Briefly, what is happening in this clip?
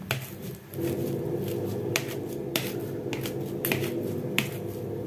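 A metal potato masher clicks and knocks against a plastic bowl in repeated strokes as boiled potatoes are mashed.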